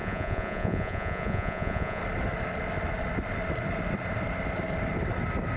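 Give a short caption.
MV Agusta Turismo Veloce Lusso's three-cylinder engine running hard on a fast ride.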